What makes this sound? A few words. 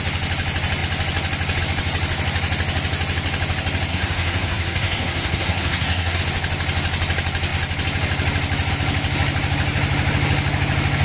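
bandsaw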